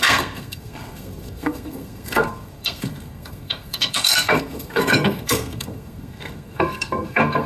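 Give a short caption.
Metal clinks and knocks as a front brake caliper bracket and its bolts are handled and fitted over a brake rotor.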